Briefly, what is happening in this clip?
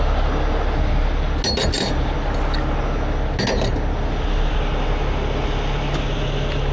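Heavy diesel engines running steadily.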